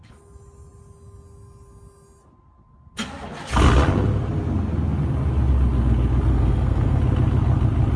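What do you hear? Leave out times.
A 1996 Chevy with a true dual straight-pipe exhaust, long-tube headers and catalytic converters being started.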